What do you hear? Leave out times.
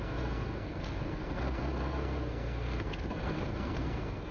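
Yamaha YFZ450 ATV's single-cylinder four-stroke engine running under throttle while riding a dirt trail, close to a camera mounted on the quad.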